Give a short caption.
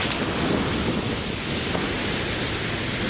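Sea waves breaking and washing up on the shore in a steady rush.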